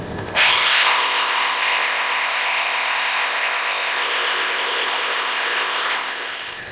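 Corded rotary hammer drilling down into a concrete slab to make a hole for a drop-in anchor. The motor spins up with a rising whine about half a second in, runs steadily for about five and a half seconds, then winds down near the end.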